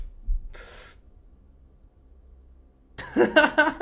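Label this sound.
laughter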